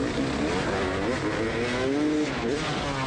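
Motocross bike engine revving up and down in pitch as the bike is ridden down the ramp and launched off the jump, heard from the rider's own bike.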